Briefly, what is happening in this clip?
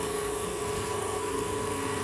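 Variable-speed 8-inch brushless bench grinder running steadily with no grinding: a steady hum over a hiss.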